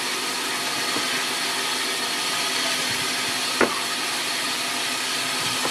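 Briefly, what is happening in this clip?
Wooden mallet knocking glued wooden joints of a table base together, in short runs of quick strikes.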